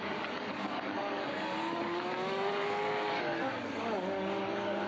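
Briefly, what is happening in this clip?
1960s saloon racing cars driving past at racing speed, several engines running hard at once with their pitch climbing.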